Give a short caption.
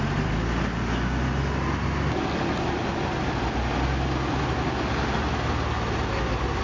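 Heavy diesel engines of a wheel loader and a loaded truck running under load, the loader pushing the truck through mud. The engine note holds steady and wavers a little in pitch.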